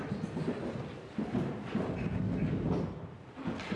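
A man's low, muffled voice praying aloud close to the lectern microphone, heavy in the bass, with a brief lull near the end.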